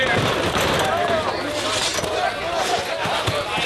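Several people talking at once, less close than the main speakers, with one sharp knock a little under a second in.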